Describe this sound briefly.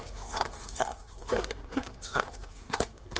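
Hard ice being bitten and chewed close to the microphone.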